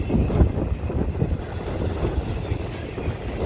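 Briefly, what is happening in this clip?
Double-stack intermodal freight train's well cars rolling past close by.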